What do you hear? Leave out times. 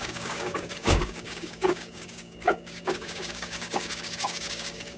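Intermittent scrubbing and wiping on the metal burner of an electric hot plate: a scouring pad and a tissue rub off rust, with scattered light knocks and clicks as hands handle the hot plate. A faint steady hum runs underneath.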